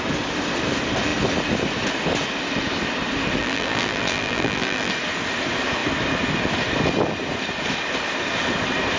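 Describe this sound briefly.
ČD class 560 electric multiple unit rolling slowly past through station trackwork.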